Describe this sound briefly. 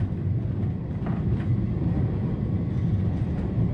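Electric heritage tram running on its rails, heard from inside its wooden saloon: a steady low rumble of motors and wheels with scattered clicks and knocks from the track and body.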